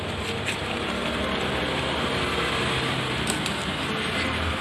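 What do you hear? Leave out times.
Fresh banana leaf crackling and rustling as it is folded and rolled by hand, over a steady background hum.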